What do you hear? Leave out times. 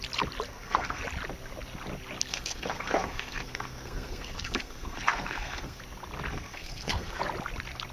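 Kayak paddle strokes through calm river water.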